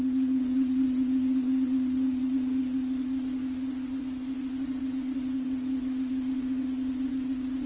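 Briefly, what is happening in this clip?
Singing bowl ringing on after being struck: one low tone that slowly fades away with a gentle wavering pulse.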